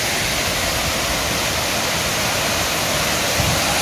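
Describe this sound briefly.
Steady rushing of water from a river waterfall cascading over rock ledges into a pool, an even roar of noise.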